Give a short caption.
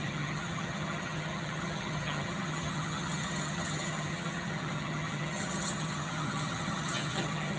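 JCB 3DX backhoe loader's diesel engine running steadily while its backhoe arm digs.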